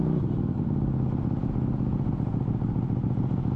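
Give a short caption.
QJMotor SRV400 V-twin motorcycle engine running under way. Its note dips and climbs again in pitch several times as the revs rise and fall.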